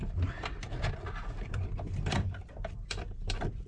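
Thick battery cables in split corrugated plastic conduit being handled and pushed into place by hand, giving irregular clicks, knocks and rustles, the loudest about two seconds in. A steady low hum runs underneath.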